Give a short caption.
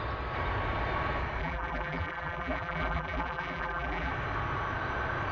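Airbus A330 airliner's jet engines running at low power as it rolls out after landing and taxis off the runway.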